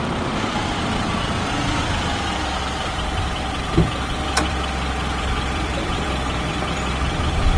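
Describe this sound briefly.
A motor vehicle engine idling steadily with a low hum.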